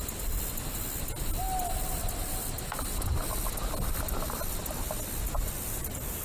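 Hunting hounds baying in the distance: one long drawn-out bay, then short broken calls. A single sharp click comes about two and a half seconds in, as the shotgun is being handled and raised.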